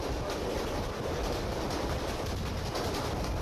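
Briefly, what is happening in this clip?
Strong wind buffeting the camera's microphone: a steady low rumble with irregular gusty crackle.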